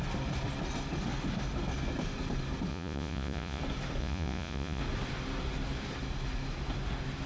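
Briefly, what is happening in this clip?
Freight train of open box wagons rolling past, wheels clattering over the track in a continuous rumble with rapid clickety-clack. The sound holds steady as the wagons go by.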